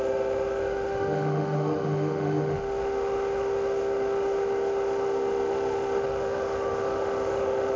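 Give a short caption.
Grizzly G8689Z CNC mini mill cutting aluminium plate with an end mill: a steady machine whine of spindle and cutting.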